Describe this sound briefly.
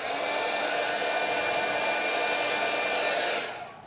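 Embossing heat tool (a small craft heat gun) blowing steadily, an even hiss with a faint motor whine, as it shrinks and melts a solder-seal wire connector.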